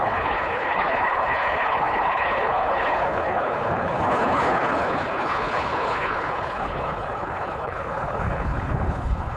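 Distant passing train, hauled by the LNER A4 three-cylinder Pacific steam locomotive Bittern at speed: a steady rushing noise that swells to its loudest about four and a half seconds in, then fades as it runs away. A low rumble comes in over the last few seconds.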